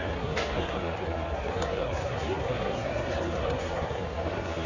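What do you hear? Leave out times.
Steady crowd chatter, the blended murmur of many voices in a busy indoor hall.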